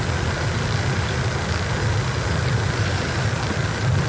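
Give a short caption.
Steady low hum with a faint hiss: the room tone of a large chamber, with no distinct events.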